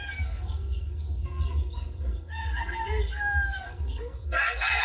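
Chickens clucking with short pitched calls, then a rooster crowing loudly near the end.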